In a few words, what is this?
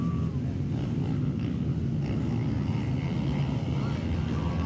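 dirt bike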